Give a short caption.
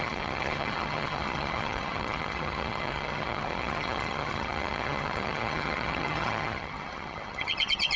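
Steady rush of river water.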